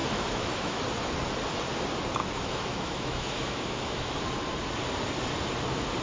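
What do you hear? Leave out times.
Ocean surf breaking on the beach: a steady, even rush of noise with no distinct individual waves, and a few faint clicks.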